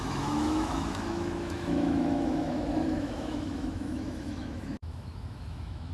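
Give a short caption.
A run of short clips of sports car engines revving and accelerating away, the engine note rising and falling in pitch several times, with abrupt cuts between clips.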